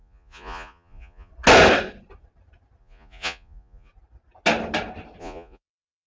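Shotgun fired at a clay target with a 21 g Lyalvale steel-shot cartridge: one sharp, very loud report about one and a half seconds in, then a second, quieter sharp report about three seconds later.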